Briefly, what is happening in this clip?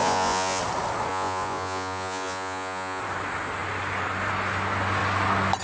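Gas canister stove burner hissing steadily under a pot.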